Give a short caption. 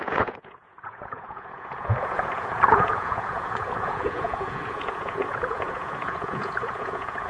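Muffled underwater ambience picked up by a waterproof camera held under lake water: a steady gurgling water noise with scattered small clicks and knocks.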